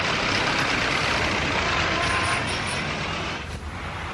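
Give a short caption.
Street traffic noise.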